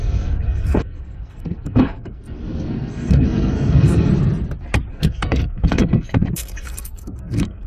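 Clatter and knocks of fishing gear being handled and loaded: a trolling motor and battery, a small boat, a pickup's tailgate. A run of sharp knocks and clicks over a rumbling background.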